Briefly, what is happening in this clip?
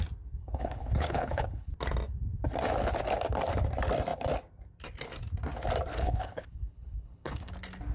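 Plastic toy doctor-kit pieces clattering and rattling as they are lifted out of a hard plastic carry case, in irregular bursts of clicks, knocks and scrapes.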